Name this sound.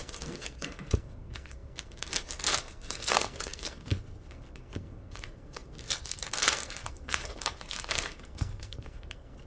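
card pack wrapper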